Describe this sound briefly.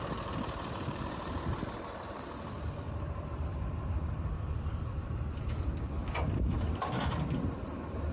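Mercedes diesel engine of a 2006 Freightliner truck idling steadily.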